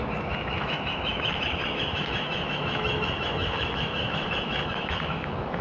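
A wild animal's high, even trill, held for about five seconds, over a few faint footsteps on a dirt path.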